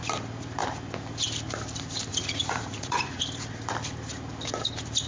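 Pickleball rally: paddles hitting a hard plastic pickleball back and forth, a series of sharp hollow pocks at irregular intervals, several in quick succession.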